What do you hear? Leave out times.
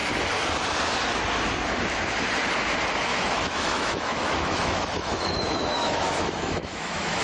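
Wind rushing and road noise heard from a moving vehicle: a steady, loud rush of air over the microphone with a low engine hum underneath.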